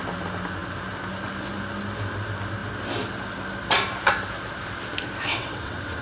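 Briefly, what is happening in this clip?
Chicken soup boiling hard in a pot on a gas stove, a steady bubbling hiss.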